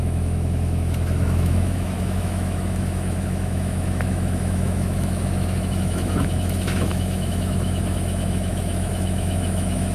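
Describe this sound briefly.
Heavy machine's diesel engine, most likely the excavator on site, idling steadily.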